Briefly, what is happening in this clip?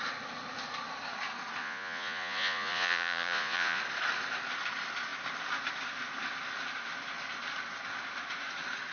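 Homemade leaf shredder driven by a washing-machine motor, running with a continuous rattling noise of dense clicks as it chops dry leaves.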